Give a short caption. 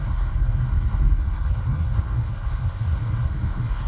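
John Deere S680 combine harvesting corn, its engine and threshing machinery running steadily with a deep rumble and a steady whine, a tractor with a grain cart running close alongside.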